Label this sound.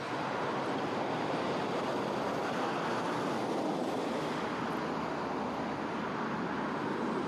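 river water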